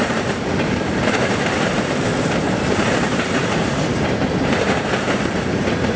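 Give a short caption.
CSX freight train's cars rolling past, steel wheels clacking over the rail joints in a steady, regular rhythm under a continuous loud rumble.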